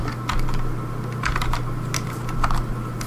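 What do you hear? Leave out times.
Irregular keystrokes on a computer keyboard, a few at a time with short pauses, over a low steady hum.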